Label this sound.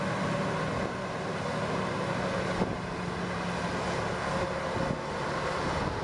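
diesel engine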